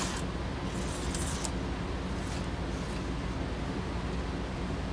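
HO-scale slot cars running on the plastic slot track, their small electric motors giving a steady hum with a hiss over it and a few brief hissing surges in the first two seconds.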